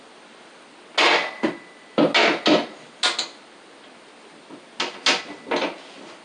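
Metal ClosetMaid shelving standards knocking and rattling against the wall and their top track as they are hooked in and set in place: a few sharp clanks, the loudest about a second in with a brief ring, then smaller clicks a little later and again about five seconds in.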